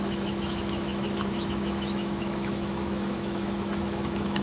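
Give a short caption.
A steady low two-tone hum runs throughout, with a few soft clicks of a plastic spoon against a plastic bowl as food is stirred and eaten.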